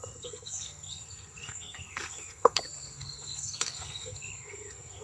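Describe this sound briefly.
Small birds chirping and calling throughout, over a faint steady high whine.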